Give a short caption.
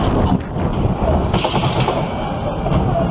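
Roller coaster ride heard from on board: steady wind and track rumble, with riders' voices yelping and calling out over it several times.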